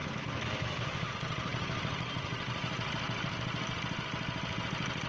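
Small single-cylinder compressor engine idling steadily after an electric start, with an even, rapid low chugging. Its retrofitted motorcycle starter is disengaged, since the one-way clutch lets the pulley turn while the starter chain stays still.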